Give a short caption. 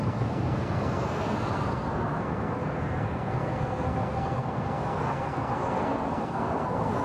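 Hiroden streetcars running past on street-level tram track: a steady hum of the cars' motors and their wheels on the rails, mixed with road traffic.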